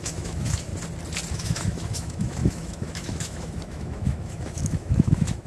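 Footsteps walking on a paved path, about two steps a second.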